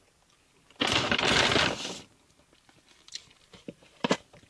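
Paper takeaway packaging rustling and crinkling for about a second as a box of chips is pulled from a KFC paper bag, followed by a few faint light taps near the end.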